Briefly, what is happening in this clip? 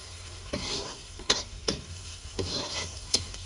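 Food frying and sizzling in a pan, with a utensil stirring and knocking against it. The sizzle comes in sections that switch on and off abruptly, with many sharp clicks of the utensil.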